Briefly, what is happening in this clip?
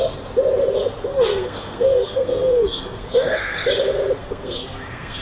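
City park ambience with birds chirping here and there.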